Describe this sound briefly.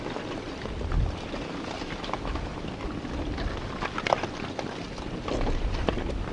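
Irregular clattering and clicking of lava blocks tumbling down the face of a growing lava dome during a partial dome collapse.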